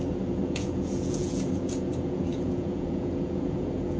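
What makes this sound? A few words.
eggplant peeling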